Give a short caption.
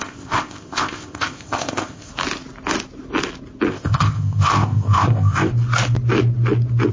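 Compacted cornstarch chunks bitten and chewed close to the microphone, a dense run of sharp, squeaky crunches.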